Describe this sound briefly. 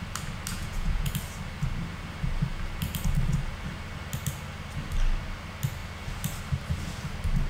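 Scattered, irregular clicks of a computer mouse and keyboard keys, more than a dozen of them, over a faint low rumble.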